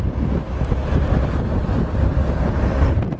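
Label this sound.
wind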